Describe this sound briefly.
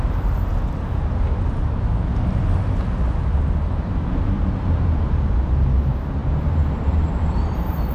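City street traffic: the steady low rumble of cars and other motor vehicles running past.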